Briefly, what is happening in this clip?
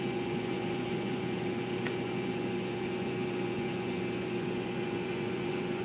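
Steady hum of a reef aquarium's running pumps and circulation equipment.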